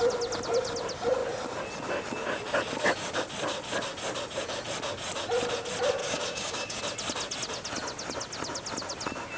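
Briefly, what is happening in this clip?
Dogs panting, with several short, rising whining cries.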